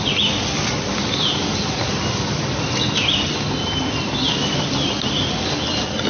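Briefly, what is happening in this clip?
Outdoor ambience.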